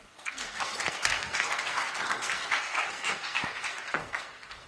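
Audience applauding: many hands clapping, building up about half a second in and dying away near the end.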